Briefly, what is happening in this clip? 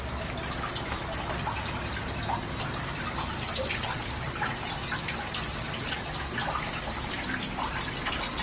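Water dripping and trickling steadily, with many small scattered drips, and one sharp knock late on.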